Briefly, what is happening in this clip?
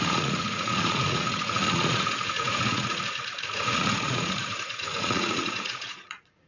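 Sewing machine stitching a quarter-inch folded hem along a fabric binding strip, running in long stretches with a steady high whine.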